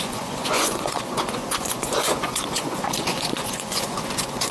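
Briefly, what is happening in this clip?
Whole roasted kiln chicken being torn apart by gloved hands and eaten close to the microphone: irregular wet tearing, crackles and smacking bites and chewing.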